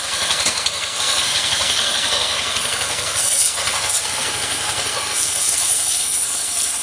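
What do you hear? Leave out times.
Engine-driven band sawmill running steadily while ripping a log lengthwise: a constant engine drone under a high-pitched hiss from the blade in the wood that swells and drops back several times.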